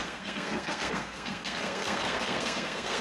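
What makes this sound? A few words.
paper bag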